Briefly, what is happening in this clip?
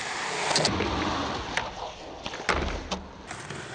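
Skateboards riding skatepark ramps: wheels rolling over the ramps.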